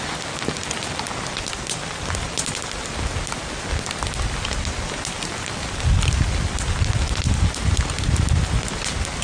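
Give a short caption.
Small campfire of branches crackling, with sharp irregular pops.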